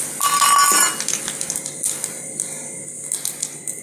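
Metal ladle clinking and scraping against a karahi while whole spices fry in hot oil, with scattered crackles. A brief ringing scrape comes about half a second in.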